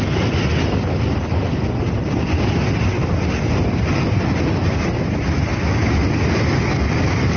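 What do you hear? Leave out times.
Typhoon wind blowing hard, carrying driving rain and spray. It is a loud, steady rush that buffets the microphone.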